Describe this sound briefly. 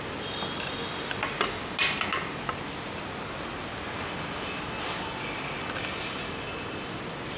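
Bird-cage alarm clock ticking faintly.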